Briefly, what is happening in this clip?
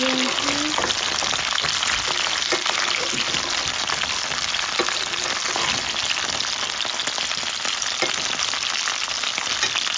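Cauliflower florets frying in hot oil in a pan.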